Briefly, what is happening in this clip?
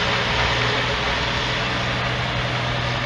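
Antique farm tractor engines running as tractors pull past and idle in a lineup: a steady low engine hum that slowly gets quieter.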